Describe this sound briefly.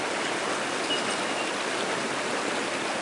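Fast-flowing bush creek rushing over rocks in small rapids, a steady rush of water.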